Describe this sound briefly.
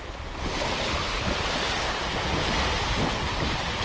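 Small waves breaking and washing up a sandy shore, with wind rumbling on the microphone.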